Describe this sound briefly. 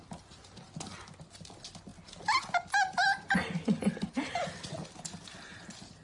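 Dachshund puppies yipping.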